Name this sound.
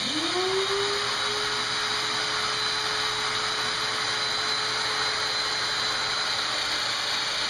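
domino joiner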